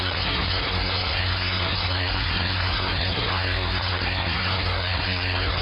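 Steady soundtrack hiss with a low mains hum and a few faint clicks, the background noise of an old film's optical soundtrack; no other sound stands out.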